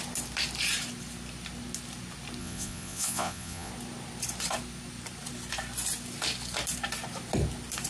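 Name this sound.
cat toy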